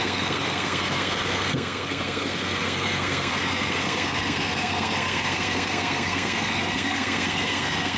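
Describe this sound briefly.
Bandsaw sawmill running steadily as its blade cuts through an acacia log.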